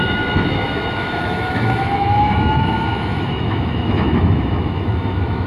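Hiroshima Electric Railway 1000-series tram pulling away from a stop. The electric motor whine rises in pitch as it accelerates over the first few seconds, over a steady rumble of wheels on the rails.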